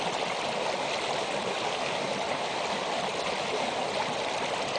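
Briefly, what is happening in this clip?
Shallow winter creek running over and around rocks during the ice melt: a steady rushing, babbling flow of water that does not change.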